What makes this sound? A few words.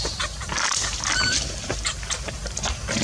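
monkey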